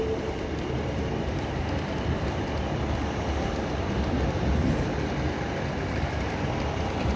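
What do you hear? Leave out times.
A ScotRail Class 156 diesel multiple unit running past, its Cummins underfloor diesel engines and wheels giving a steady low rumble.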